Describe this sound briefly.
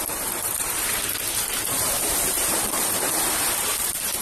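Small Black Sea waves washing onto a pebble shore, rising in a few soft surges, with a steady patter of light rain over it.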